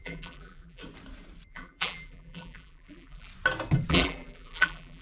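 Split kindling sticks clattering and knocking against a small metal wood stove as they are handled and loaded into its firebox, a string of sharp wooden and metallic knocks with the loudest cluster a little after the middle.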